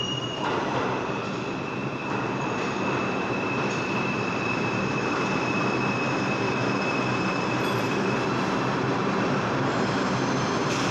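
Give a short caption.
Stainless-steel subway trains running through an underground station, with a steady rail rumble and thin high-pitched wheel squeals on the rails.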